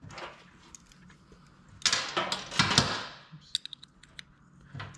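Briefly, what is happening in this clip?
Small metal clicks and clinks as brass jets are screwed back into a Suzuki RM85 carburetor body with a small hand driver.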